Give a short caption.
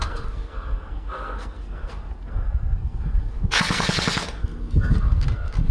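Airsoft guns firing short rapid full-auto bursts of BBs, five loud bursts in all.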